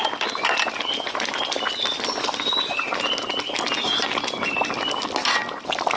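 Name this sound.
boiling stew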